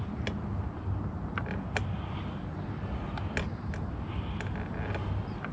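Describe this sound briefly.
Fishing reel being cranked on a retrieve, giving scattered light clicks and ticks at irregular intervals, over a steady low hum.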